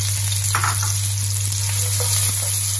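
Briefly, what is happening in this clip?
Sliced onions sizzling in hot oil in a steel wok, stirred with a wooden spoon that taps and scrapes against the pan in irregular clicks. A steady low hum runs underneath.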